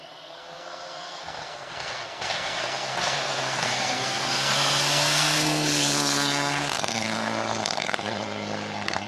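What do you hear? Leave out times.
Three Mitsubishi Lancer Evolution IX rally cars, with turbocharged four-cylinder engines, pass one after another at full throttle. Each engine note swells to a loud peak as the car goes by, with the pitch stepping through gear changes.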